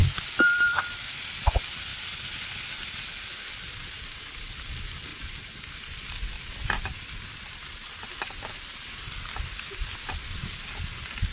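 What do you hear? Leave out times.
Chopped onions sizzling in hot oil in a metal wok.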